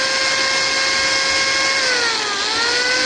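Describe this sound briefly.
Electric angle grinder running at a steady whine, its pitch dipping briefly each time the disc is pressed into the carving wood and recovering between passes.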